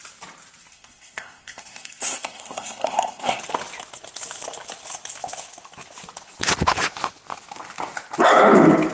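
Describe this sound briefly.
Two dachshunds playing.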